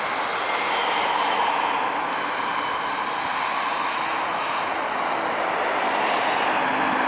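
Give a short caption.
Airbus A380-841's four Rolls-Royce Trent 970 turbofans on final approach to land.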